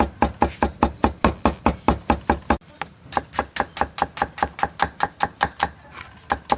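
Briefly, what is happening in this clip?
A knife chopping on a thick round wooden chopping block, mincing garlic and slicing shallots. A few heavy single chops come first.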